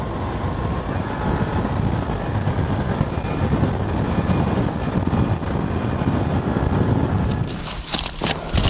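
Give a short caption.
Bass boat's outboard motor running under way with wind and water rush.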